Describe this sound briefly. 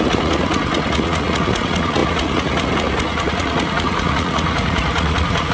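Kubota tractor's diesel engine running steadily under plowing load, with a dense, even knock from its firing.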